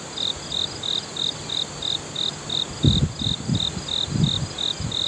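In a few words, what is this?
insects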